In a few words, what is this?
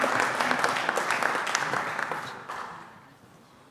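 applause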